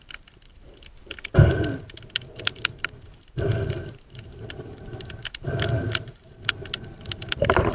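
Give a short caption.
Underwater handling noise picked up by a diver's camera.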